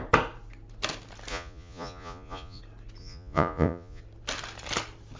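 An oracle card deck being handled and shuffled by hand: a run of irregular light card clicks and slaps, with a brighter flurry of shuffling near the end.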